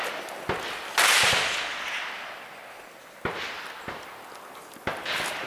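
Gunfire in a firefight: about seven single shots at irregular intervals, each cracking sharply and trailing off in a long echo, the loudest about a second in.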